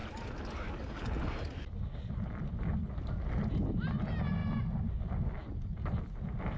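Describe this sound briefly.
Wind rushing over a mountain-bike action camera and knobbly tyres rolling fast over a dirt trail, a loud steady rumble.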